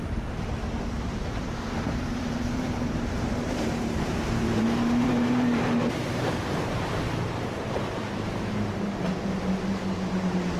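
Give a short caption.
Motorboat engines running at speed, a steady drone under the rush and hiss of the hull's wake and spray through choppy water.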